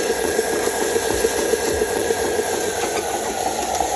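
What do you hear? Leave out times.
Radio-controlled model vehicle's small electric motor and gears running with a fast rattle.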